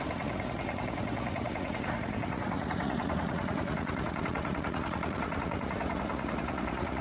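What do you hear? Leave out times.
Concrete mixer's engine running with a fast, knocking rattle.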